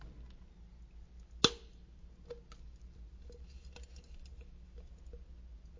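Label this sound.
pliers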